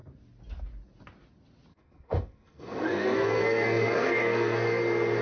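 Upright bag vacuum cleaner switched on about halfway through: its motor spins up with a rising whine, then runs steadily and loudly on carpet. A sharp thump comes just before it starts.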